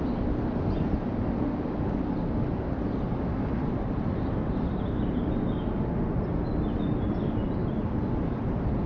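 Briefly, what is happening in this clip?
Steady low rumble of city outdoor ambience.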